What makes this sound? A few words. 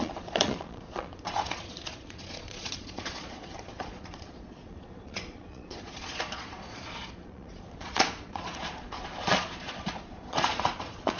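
plastic packaging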